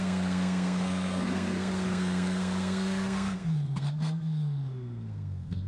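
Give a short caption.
Toyota Land Cruiser pickup's engine held at high revs under heavy load as the truck churns through deep mud, with a loud hiss of tyres and mud under the steady engine note.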